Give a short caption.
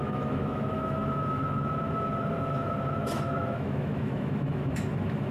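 Electric Sprinter train running, heard from the driver's cab.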